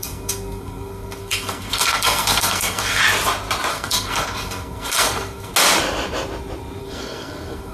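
Plastic crisp packet crinkling and crackling as a Moluccan red lorikeet works at it with its beak, a dense run of rustling clicks followed by two sharp cracks, the second the loudest.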